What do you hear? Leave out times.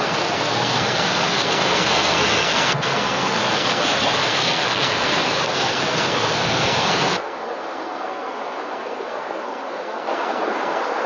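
Rushing, splashing muddy river water surging around a Range Rover L405 as it wades through a fast-flowing river. The steady rush changes abruptly in level and tone several times.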